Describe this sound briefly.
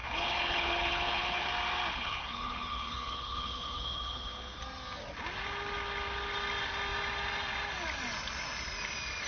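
Small electric motors of a radio-controlled Huina excavator whining as its arm, bucket and turntable move.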